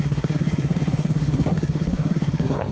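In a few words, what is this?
motorcycle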